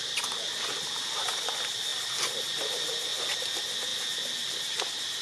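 Steady, high-pitched drone of insects, with a few faint clicks scattered through it.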